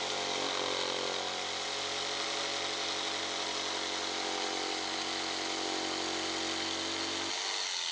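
Corded jigsaw cutting an outlet opening out of a wooden panel, starting from a drilled pilot hole. It starts abruptly under half a second in and runs steadily, then is switched off about seven and a half seconds in, its motor winding down.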